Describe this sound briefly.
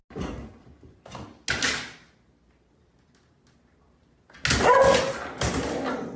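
A dog barking and whining at a front door while jumping up against it.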